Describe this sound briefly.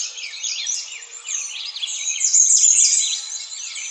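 A chorus of small songbirds, many short, high chirps and calls overlapping without a break.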